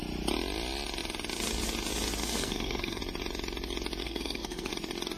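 An engine-like motor running steadily, its pitch sweeping up and down about half a second in.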